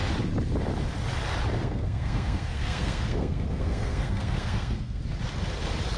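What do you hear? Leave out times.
Wind buffeting a hand-held phone's microphone during a fast ski run.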